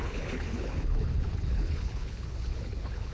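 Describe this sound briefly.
Steady low rumble of wind on the microphone, with waves washing against rocks.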